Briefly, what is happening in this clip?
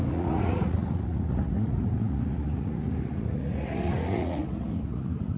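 A field of street stock race cars running hard around a dirt oval track. The engines drone on together, and their notes rise and fall as cars go by, with a few louder passes.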